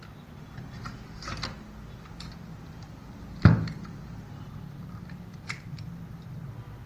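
Knives being lifted out of and slotted back into a carved wooden knife stand: light clicks and scrapes of metal and brass-ferruled handles against wood, with one loud knock about three and a half seconds in.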